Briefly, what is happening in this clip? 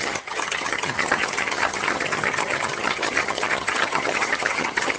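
Small audience applauding: a dense, steady patter of many hands clapping.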